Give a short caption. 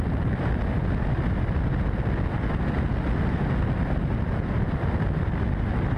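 Steady, unchanging rush of an MD600N helicopter in flight, its turbine engine and rotor noise mixed with wind buffeting on the microphone, heaviest in the low end.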